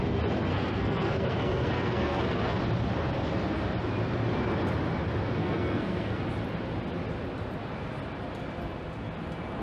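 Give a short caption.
Twin-engine jet airliner passing low overhead.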